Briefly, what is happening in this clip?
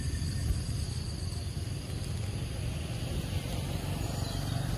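Outdoor ambience of insects trilling steadily over a low rumble.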